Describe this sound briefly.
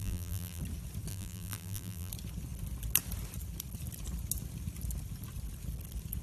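Split logs burning in a fireplace, crackling and popping with scattered sharp snaps over a steady low rumble.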